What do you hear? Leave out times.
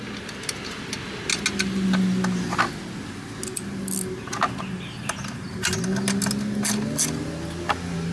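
Scattered metallic clinks and clicks of hand tools, bolts and brackets as an ATV winch is mounted back onto the frame.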